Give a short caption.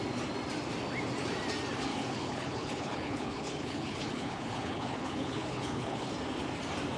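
Big Thunder Mountain Railroad's mine-train roller coaster running on its track, a steady loud rattle and rumble of the cars and wheels.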